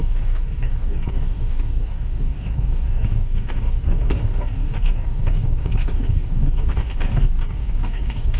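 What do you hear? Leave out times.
Land Rover Freelander 1 TD4 driving slowly along a rough, rutted green lane, heard from inside the vehicle. A steady low rumble runs throughout, broken by scattered knocks and rattles as the tyres and body go over stones and bumps.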